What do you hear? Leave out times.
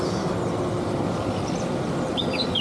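Steady low drone of the ATR 72-600's twin turboprop engines and propellers on approach, with a few faint pitched tones that glide slowly. Birds chirp in short high calls several times over it.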